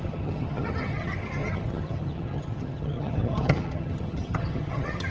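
Street ambience: a low steady hum of traffic with voices of passers-by, broken by two quick sharp thumps about three seconds in and another a second later.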